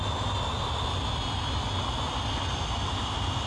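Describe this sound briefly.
Small quadcopter drone's propellers whining, the pitch wavering up and down as it manoeuvres, over a low rumble.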